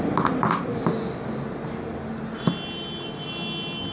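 Bone folder smoothing a glued paper strip down onto card stock, with a few light clicks of the folder and card in the first second and one more about halfway through.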